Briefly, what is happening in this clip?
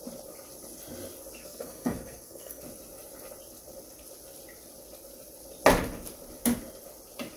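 Kitchen cookware clatter at the stove: pot, lid and utensils knocking.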